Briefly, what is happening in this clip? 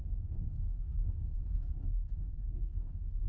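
Car driving on a rough mountain road.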